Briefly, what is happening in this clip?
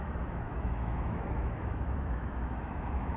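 Road traffic: cars passing on a street over a steady low rumble.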